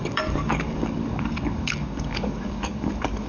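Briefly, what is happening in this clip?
Close-miked chewing of a mouthful of stuffed cabbage roll, with irregular wet mouth clicks and smacks scattered through it.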